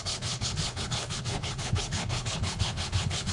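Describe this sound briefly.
Sandpaper on a wooden sanding block rubbed in quick, even strokes back and forth along a guitar fingerboard whose frets have been pulled: scuff sanding to take off the burrs left at the fret slots.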